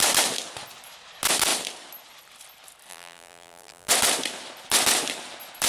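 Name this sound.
rifle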